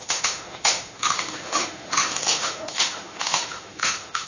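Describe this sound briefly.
Hard, thick ready-made fuchka (pani puri) shells crunching as they are cracked open with the fingers and chewed.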